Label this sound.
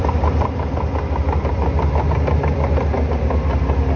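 bulldozer engine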